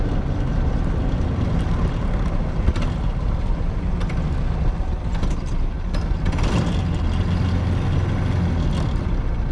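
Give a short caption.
A go-kart's Honda GX200 single-cylinder four-stroke engine running steadily under a broad rush of noise.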